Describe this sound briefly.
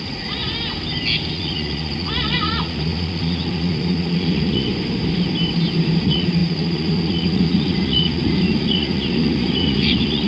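Savanna ambience: a steady high drone of insects and scattered bird chirps.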